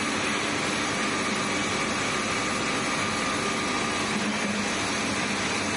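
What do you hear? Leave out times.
Boehringer VDF DUS 560 CNC lathe running with its spindle and chuck turning and no cut being made: a steady mechanical running noise.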